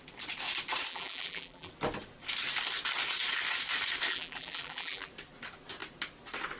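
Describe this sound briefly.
Plastic trading-card pack wrappers crinkling and being torn open in gloved hands.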